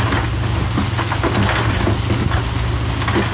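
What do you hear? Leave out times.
Diesel engine of heavy earthmoving machinery running under load, with many sharp clanks and knocks.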